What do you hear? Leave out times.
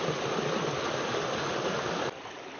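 Stream water rushing and splashing over rocks and small cascades, a steady rush.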